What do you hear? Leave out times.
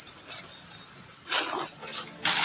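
Steady high-pitched insect chorus.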